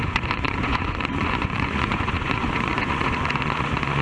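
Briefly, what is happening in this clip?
Bandolero race car's Briggs & Stratton single-cylinder engine running steadily and loud, heard from inside the open cockpit.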